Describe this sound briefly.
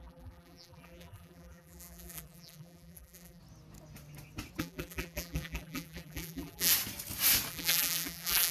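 Domestic chickens.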